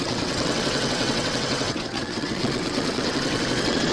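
Embroidery machine stitching a tack-down round through fabric and water-soluble stabilizer held in the hoop. It makes a rapid, steady needle rhythm.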